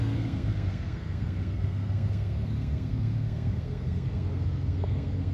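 Jet airliner engines heard from a distance, a low steady rumble.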